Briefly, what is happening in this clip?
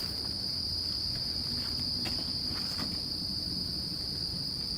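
Steady high-pitched chorus of crickets and other insects, one even unbroken trill.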